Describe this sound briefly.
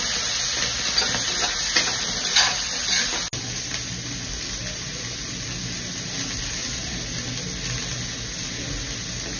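Food sizzling as it is stir-fried in a metal wok, a steady hiss broken by the clacks and scrapes of a metal spatula against the pan.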